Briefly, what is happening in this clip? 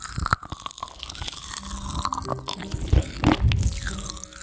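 Popping candy crackling and snapping in an open mouth held right at the microphone: a dense, loud run of sharp pops and fizzing, its tone sweeping up and down.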